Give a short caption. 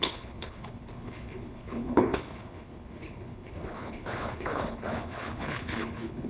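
Serrated knife sawing through a soft bread roll.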